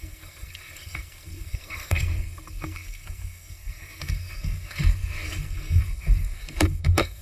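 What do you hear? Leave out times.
Water sloshing and splashing against a kayak's hull on open sea, over a steady deep rumble of wind on the camera microphone.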